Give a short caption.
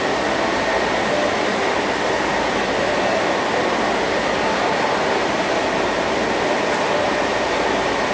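Steady, even rushing noise with a faint high whine held over it.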